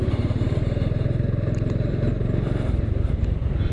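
Motorcycle engine running steadily at low road speed, a fast, even beat of exhaust pulses heard from the rider's seat.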